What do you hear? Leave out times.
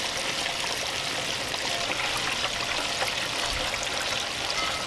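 Flour-dusted yellowtail snapper fillets frying in an electric deep fryer: a steady, dense crackling sizzle of the hot oil bubbling around the fish.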